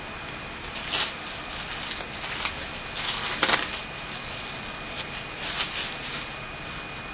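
Thin plastic bag crinkling and rustling as it is handled, in several short bursts, the loudest about three and a half seconds in, while the clay is taken out of it.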